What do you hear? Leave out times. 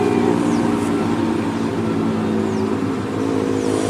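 Diesel locomotive running light at low speed, its engine a steady hum. A few faint high descending chirps sound over it.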